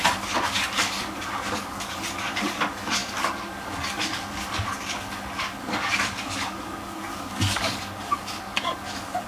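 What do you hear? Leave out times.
Puppy panting in irregular quick breaths.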